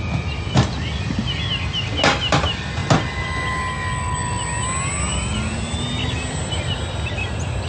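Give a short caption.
Electric outrunner motor and propeller of an FMS Ranger 1220mm RC plane whining in flight overhead.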